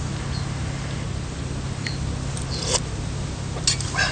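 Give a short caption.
A man eating very hot soup from a spoon out of a metal camping mug.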